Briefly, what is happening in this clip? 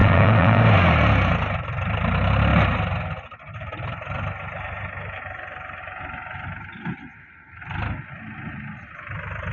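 Diesel tractor engine labouring under heavy load as it tries to drag a loaded trailer out of soft sand.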